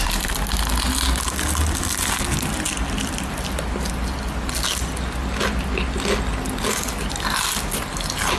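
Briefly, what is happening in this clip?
Crispy fried chicken being bitten and chewed close to the microphone.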